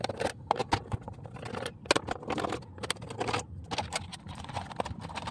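Screwdriver working the screws of a plastic radio-cassette case, then the plastic back cover being handled and pulled apart: scattered light clicks and scrapes.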